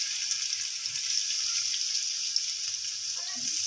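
Flour-coated carrot sticks frying in hot oil in a wok: a steady sizzle with fine crackling.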